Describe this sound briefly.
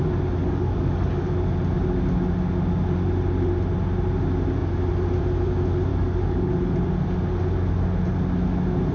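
Cabin noise of a Bombardier Q400's Pratt & Whitney PW150A turboprop engines and six-bladed propellers in the climb, heard from a seat beside the engine: a loud, even drone with a steady low propeller hum.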